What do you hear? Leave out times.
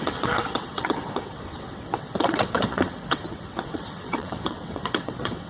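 A 1997 Toyota Camry's plastic console trim around the cigarette lighter being pried at with a thin metal tool: irregular clicks, taps and scrapes of metal on hard plastic, bunched in short clusters.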